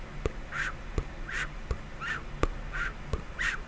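Close-miked ASMR mouth sounds: short breathy, wet sounds from the mouth repeated in a steady rhythm about every three-quarters of a second, with small clicks between them.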